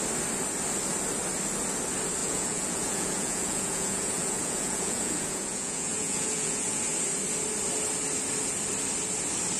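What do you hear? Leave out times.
Continuous induction bright annealing machine for stainless steel flexible hose running: steady machine noise with a constant high hiss.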